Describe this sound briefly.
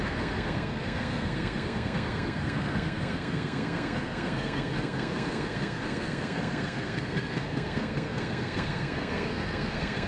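Train cars rolling steadily past at close range on the CSX main line, a continuous clatter and rumble of wheels on rail with no break.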